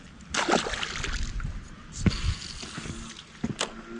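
A splash in the water about half a second in, with water sloshing for about a second after it, then a few light clicks near the end as the fishing rod's reel is handled.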